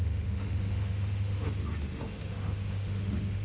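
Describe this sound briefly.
A steady low mechanical hum, the loudest sound, with a few faint short calls from a grazing flock of Canada geese and ducks.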